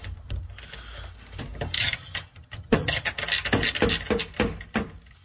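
Hand tools working on the steering column's mounting bolts under a car's dashboard: irregular metal clicks and scrapes, coming quicker from about one and a half seconds in.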